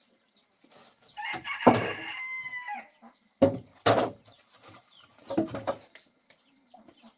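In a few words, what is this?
rooster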